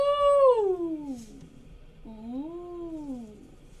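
Two drawn-out animal cries: the first long, rising slightly and then falling in pitch, the second shorter, rising and then falling.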